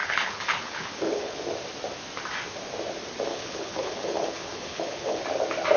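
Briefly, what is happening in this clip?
A small ball rolling and bumping over a hard floor as a cat pushes it along with its nose.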